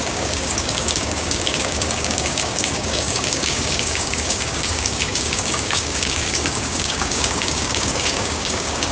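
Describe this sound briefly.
Hard rain falling steadily: a dense hiss full of the sharp taps of single drops striking a surface.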